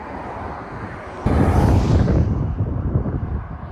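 Wind on the microphone mixed with road traffic, a steady rush that turns abruptly louder about one and a half seconds in.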